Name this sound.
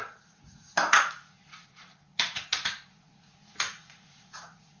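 plastic cup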